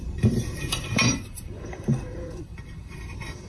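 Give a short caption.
Wooden lolly sticks being pushed into a plastic ice-lolly mould: a few light clicks and knocks of wood on plastic.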